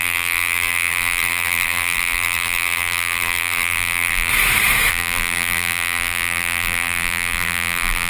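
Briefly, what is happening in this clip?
Open-cockpit 300 hp Pescarolo prototype race car at speed, heard from a helmet camera: a loud, steady rush of wind over the helmet mixed with the engine, whose note rises faintly now and then as the car accelerates.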